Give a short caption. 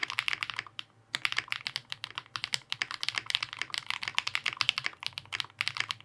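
Fast, continuous typing on an Angel65 mechanical keyboard with lubed and filmed DK Blueberry Swirls switches on a polypropylene plate and GMK Striker keycaps. The keystrokes come as a dense stream of sharp clacks, broken by a few brief pauses.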